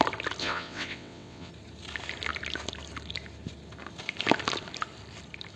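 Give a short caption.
A block of pressed sand crushed and crumbled by hand over water, giving gritty crunching and crackling in several separate bursts, with wet crumbs dropping and splashing into the water.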